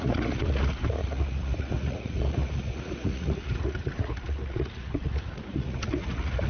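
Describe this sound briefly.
Mountain bike riding fast down a dirt singletrack, with heavy wind rumble on the microphone and a constant run of rattles and knocks from the bike and tyres over the rough trail.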